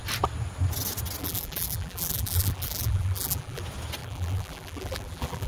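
Hands rubbing and smoothing headliner fabric down onto the headliner board, a string of short scratchy swishes in the middle, over a steady low rumble.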